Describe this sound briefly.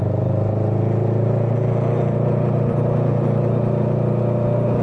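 Motorcycle engine heard from the rider's seat, running at low speed in traffic.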